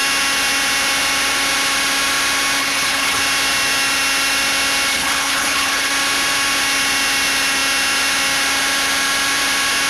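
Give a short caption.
Model helicopter's motor and rotor running at a steady speed in flight, picked up right on board: a loud, constant whine of several tones that holds its pitch throughout.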